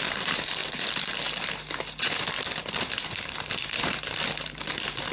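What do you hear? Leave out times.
A plastic potato-chip bag crinkling and crackling as gloved hands grip it and pull it open.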